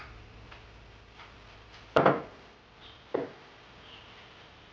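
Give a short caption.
Tableware clinking: ceramic bowls and dishes struck lightly.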